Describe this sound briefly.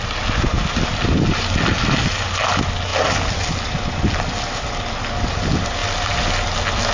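Karosa B731 city bus's diesel engine running as the bus manoeuvres slowly, with hissing from its air brakes.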